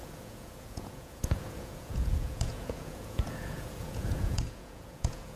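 About five sharp, irregularly spaced clicks of laptop keys being pressed, with a couple of soft low thumps between them over a faint steady hum.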